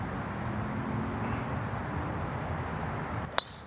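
A driver striking a golf ball off the tee: one sharp metallic click about three and a half seconds in, over steady outdoor background noise.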